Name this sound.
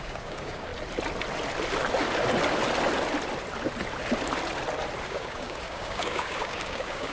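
ocean waves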